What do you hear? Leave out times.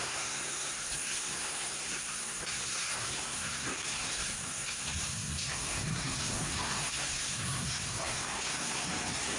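Forest elephants drinking and sloshing in a shallow mineral pool: water trickling and splashing with scattered clicks. Behind it runs a steady high insect drone.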